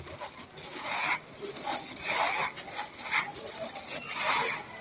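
Sand-cement bars crushed by hand, the gritty sand and gravel crumbling and pouring down onto a pile in repeated scratchy bursts about once a second.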